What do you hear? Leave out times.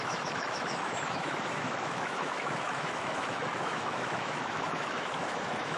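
Steady running and bubbling water of a hot spring, with faint high-pitched quick trills a few times.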